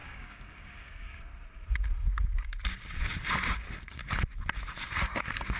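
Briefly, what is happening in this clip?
Wind rushing over a helmet camera's microphone as a skydiver flies the parachute in to land.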